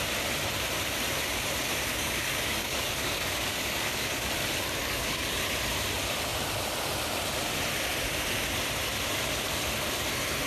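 Steady outdoor ambient hiss, even and unchanging, with no distinct event standing out.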